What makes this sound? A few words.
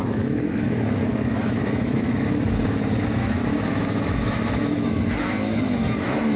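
motorcycle engine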